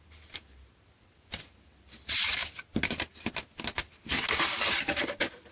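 Cardstock rustling and scraping under the hands as it is pressed flat over strips of double-sided tape and then lifted and folded. The first couple of seconds hold only a few faint clicks; the irregular rustling starts about two seconds in.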